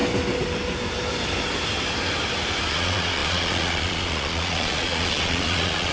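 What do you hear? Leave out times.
A train approaching and running past on the track.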